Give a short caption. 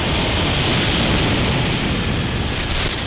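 Loud, steady hiss of noise with faint thin whining tones drifting slightly in pitch.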